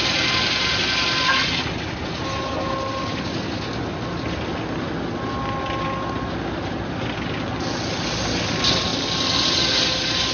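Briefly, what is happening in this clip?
Large circular head saw ripping 6/4 hard maple.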